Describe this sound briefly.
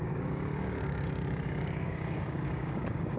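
70cc single-cylinder motorcycle engine running steadily under way on a sand track, with wind noise on the microphone.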